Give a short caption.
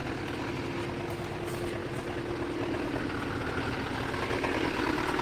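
Mahindra Yuvo 575 tractor's diesel engine running steadily.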